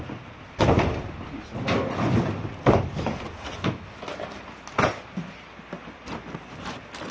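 Rummaging by hand through stored clutter: irregular knocks, bumps and scrapes of objects being moved, the sharpest about a half, two and a half and four and a half seconds in, with a cardboard box being handled near the end.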